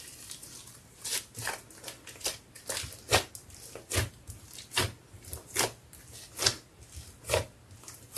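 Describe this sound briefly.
Thick clear slime mixed with glitter, makeup, clay and foam beads, worked by hand.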